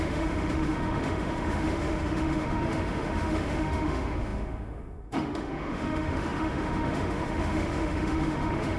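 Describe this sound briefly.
Komatsu PC160LC hydraulic excavator's diesel engine running steadily while digging, with a steady whine over the engine.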